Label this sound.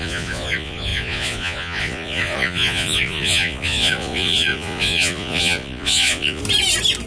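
chicken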